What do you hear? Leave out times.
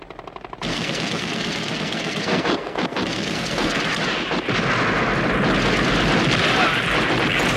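M60 machine guns firing long bursts amid dense battle gunfire.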